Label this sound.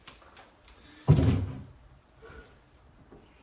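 cordless drill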